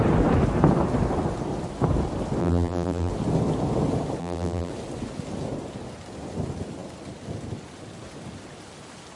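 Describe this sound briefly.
Thunderstorm: steady rain throughout.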